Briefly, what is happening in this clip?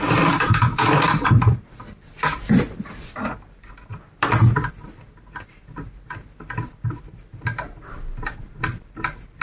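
Irregular small clicks, taps and short scrapes of a T-handle hex key and metal parts as the gear mechanism of a cold-spark firework machine is screwed back together.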